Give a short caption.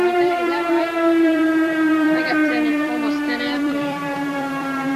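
Outdoor warning siren sounding one long tone.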